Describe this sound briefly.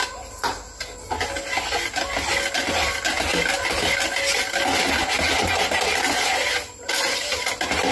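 Wire hand whisk stirring mascarpone cream with gelatin in a plastic jug: a few light clicks.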